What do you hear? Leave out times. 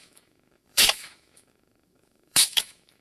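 Rifle shots.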